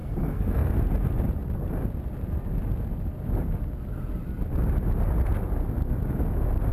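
Wind buffeting the microphone of a camera on an open boat: a heavy, steady low rumble that swells and eases slightly.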